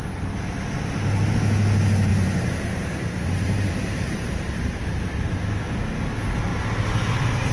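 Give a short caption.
Road and engine noise heard from inside a car's cabin as it moves slowly in freeway traffic.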